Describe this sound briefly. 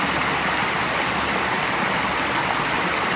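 Forest stream rushing over rocks.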